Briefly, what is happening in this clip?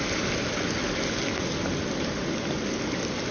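Steady rushing of the South Fork American River in major flood, mixed with falling rain, with a few sharp taps here and there.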